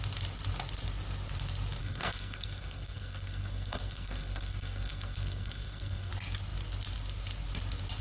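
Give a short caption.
An egg frying in oil in a nonstick pan: a steady sizzle with frequent sharp pops of spitting oil.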